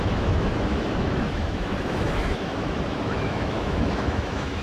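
Ocean surf breaking and washing up a sandy beach, a steady rush with a deep low rumble. A few faint, short bird calls sound over it in the second half.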